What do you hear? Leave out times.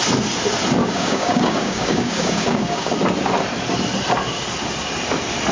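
Southern Railway S15 4-6-0 steam locomotive pulling away from a stand, its exhaust chuffing in repeated beats that come closer together as it gathers speed, with a steady hiss under them.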